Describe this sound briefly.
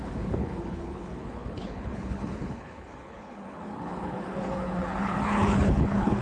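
Electric go-karts running on the track, with a steady motor hum.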